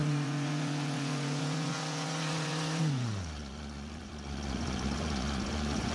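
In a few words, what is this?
radial engine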